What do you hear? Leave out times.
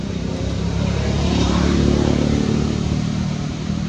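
A motor vehicle passes by.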